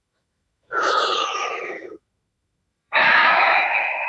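Two long, audible breaths, one about a second in and a louder, longer one near the end, taken in time with cat-cow spinal movements.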